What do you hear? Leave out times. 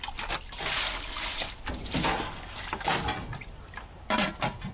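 Washing up with water.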